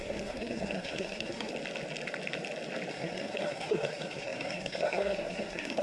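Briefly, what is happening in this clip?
Water rushing and splashing, heard underwater through a waterproof camera while swimming.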